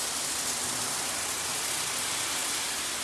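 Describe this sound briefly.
Spinning brushes of a Washworld Profile MAX automatic car wash scrubbing the car while water sprays over it.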